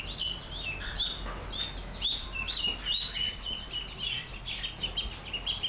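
Ducklings peeping: a continuous run of short, high chirps.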